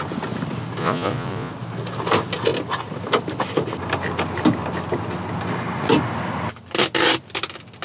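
Plastic dash trim of a 1993 Chevrolet Silverado being fitted by hand: scattered clicks and knocks as the radio is pushed in and the instrument-cluster bezel is pressed into place, with a quick run of sharp clicks near the end.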